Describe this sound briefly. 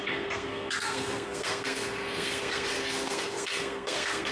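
A fabric backpack being handled and packed.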